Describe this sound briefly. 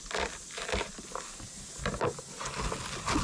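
Kitchen knife chopping cabbage on a board in irregular, sharp strokes.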